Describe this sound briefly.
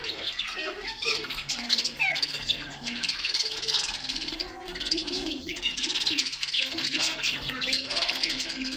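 Canaries chirping and singing over one another in a dense, continuous chorus of short high calls and trills.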